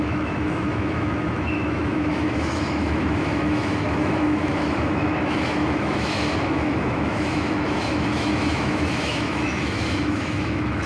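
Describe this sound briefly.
MTR M-Train metro car running at speed, heard from inside the car: a steady loud rolling noise with a constant low hum.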